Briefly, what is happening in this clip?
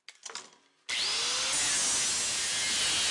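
A sheet-metal panel scraping and rubbing as it is shifted on a wooden bench.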